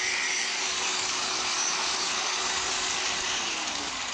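Vintage Wolf Cabmaster 1/4-inch 250-watt electric drill running steadily at full speed with a high whine, then winding down near the end as the trigger is let go.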